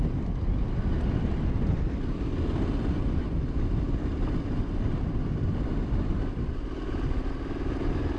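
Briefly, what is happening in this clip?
Yamaha Ténéré 700's parallel-twin engine running at low speed over a rough dirt track, with a heavy low rumble.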